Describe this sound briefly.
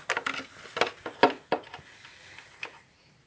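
Small plastic toy dolls and a plastic toy bus being handled and moved about.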